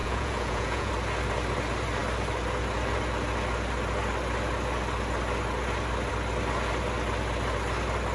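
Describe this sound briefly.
Renault Lander 460 truck's diesel engine idling steadily.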